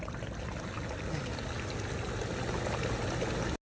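Toyota Hilux pickup reversing in a swamp: the engine runs steadily while the rear wheel churns muddy water against a log wedged under the tyre, the churning slowly getting louder. The sound cuts out abruptly shortly before the end.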